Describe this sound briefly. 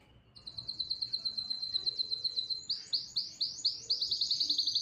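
Canary singing.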